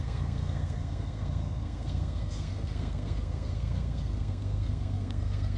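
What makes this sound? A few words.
truck engine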